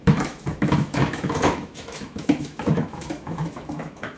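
Italian greyhound puppies at play on a vinyl floor: a quick run of clicks and taps from paws, claws and a bouncing ball, mixed with small dog noises, tapering off near the end.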